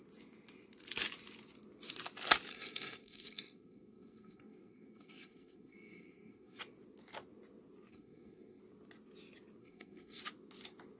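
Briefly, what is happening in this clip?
Plastic shrink-wrap being torn and crinkled off a deck of game cards.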